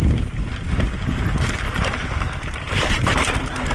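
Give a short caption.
Wind buffeting the microphone of a camera riding on a mountain bike, over the tyres rolling on a bumpy dirt path. Short rattling clicks come from the bike over the bumps.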